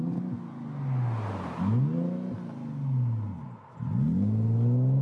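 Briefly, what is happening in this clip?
Audi A5 engines with aftermarket exhausts being revved. First a 2010 A5 3.2 V6 with Spintech mufflers blips the throttle several times.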